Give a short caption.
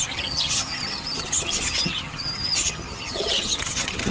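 Domestic pigeons in a loft: wings flapping and fluttering with cooing, over continual high-pitched chirping.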